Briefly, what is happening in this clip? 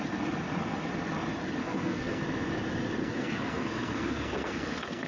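Graco Magnum X5 airless sprayer's electric pump running as water is flushed through the spray gun into a bucket.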